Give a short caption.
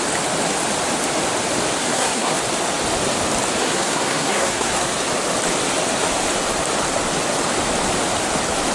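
Fast mountain river current rushing over riffles and rocks, a steady even rush of water.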